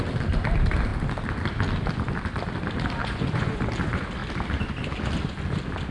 mettmann, mittelstrasse, schritte und rollen
schritte und gezogene rollkoffer auf kofsteinpflaster
- soundmap nrw
project: social ambiences/ listen to the people - in & outdoor nearfield recordings